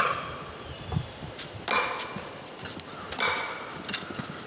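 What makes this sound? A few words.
axe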